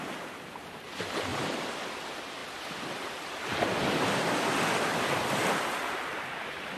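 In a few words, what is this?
ocean waves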